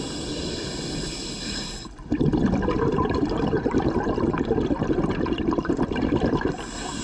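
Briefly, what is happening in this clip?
Scuba diver breathing underwater through a regulator.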